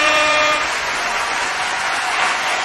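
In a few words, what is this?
vehicle horn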